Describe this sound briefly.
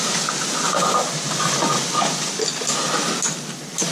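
Wood cracking and breaking in a series of separate bursts during tree work.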